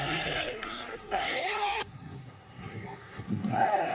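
Several voices calling out together, rising and falling in pitch, for about two seconds. The sound then cuts off abruptly to quieter field sound, with another voice calling near the end.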